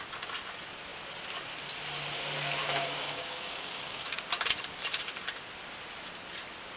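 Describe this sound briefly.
Scissors snipping through printed semi-matte paper in short irregular clicks.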